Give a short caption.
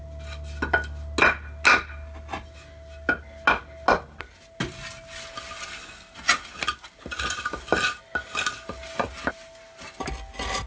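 Concrete pavers and a wooden board being handled and set by hand.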